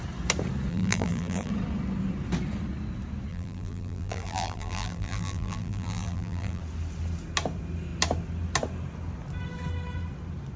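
A metal slotted ladle scrapes and clinks against an iron kadhai and a steel bowl as fried okra is scooped out, in a string of sharp clicks over a steady low rumble. A brief high tone sounds near the end.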